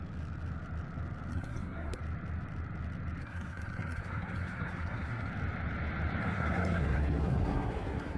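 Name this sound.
car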